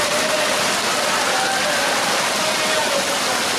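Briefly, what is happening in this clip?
Steady rain falling on a concrete street, drops striking the wet pavement in an even, unbroken hiss.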